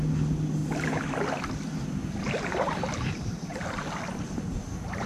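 Legs wading through a shallow creek, the water sloshing with each step, about four times. A low steady hum fades out about one and a half seconds in.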